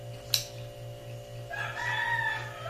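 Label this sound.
rooster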